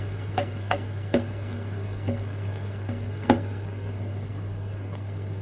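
A few light taps and clicks, about five, the loudest about three and a half seconds in: a plate knocking against the rim of a steel cooking pot as ground spices are tipped off it. A low steady hum runs underneath.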